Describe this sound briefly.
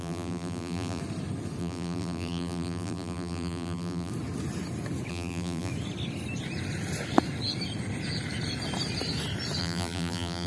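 Lakeside outdoor ambience.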